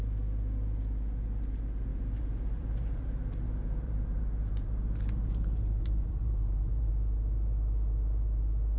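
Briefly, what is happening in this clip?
Thermo King SLX trailer refrigeration unit's diesel engine running at a steady speed, a low steady hum with several tones.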